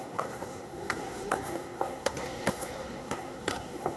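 Boxing glove punches and blocks landing on hands and forearms in a quick exchange of blows: about nine sharp smacks, unevenly spaced, roughly two a second.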